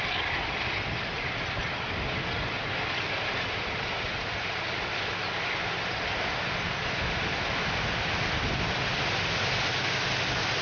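KiwiRail DX-class diesel-electric locomotives hauling a passenger train approach and pass. Their engines make a steady low hum that grows gradually louder as the train draws near, with wind gusting on the microphone.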